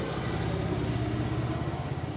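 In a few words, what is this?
vehicle engine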